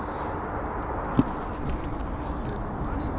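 Outdoor ambience: a steady low rumble with faint distant voices, and a single short click about a second in.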